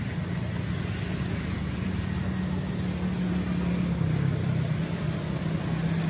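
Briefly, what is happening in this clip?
A steady low engine hum, typical of a motor vehicle running nearby, over an even outdoor background hiss.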